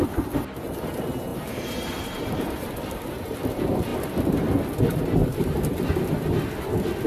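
Thunder rumbling and rolling through a heavy thunderstorm, swelling to its loudest a little past the middle, with rain falling throughout.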